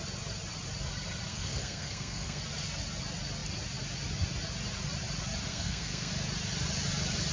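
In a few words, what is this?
vehicle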